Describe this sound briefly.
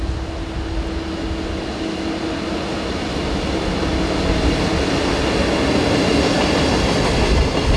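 JR Freight EF64 electric locomotive and its long train of container wagons passing close by. A steady hum comes first as the locomotive approaches.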